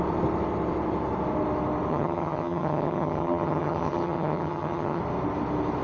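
Steady engine and road noise of a moving motor vehicle.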